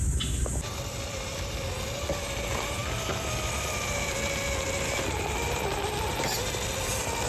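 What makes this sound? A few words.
RC car motor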